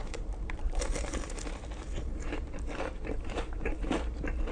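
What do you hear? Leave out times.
Close-up crunching and chewing of crisp deep-fried Korean twigim (battered shrimp and vegetable fritters).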